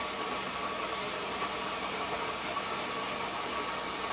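A fan running with a steady hum and hiss.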